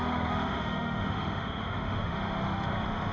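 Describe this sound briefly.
Racing kart engine under hard throttle, heard onboard.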